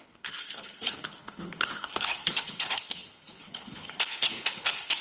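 Cordless impact driver turning the screw of a cut-in electrical box, heard as a run of sharp clicks that become regular, about four a second, in the second half. The box's swing-out tab is not flipping down behind the drywall as the screw turns.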